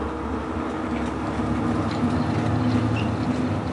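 Inside a city bus: the engine drones steadily along with road and cabin rumble, with a few faint rattles.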